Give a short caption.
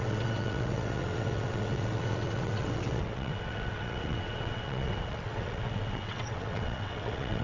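LS compact tractor's diesel engine running steadily as it powers the backhoe, with a few brief knocks.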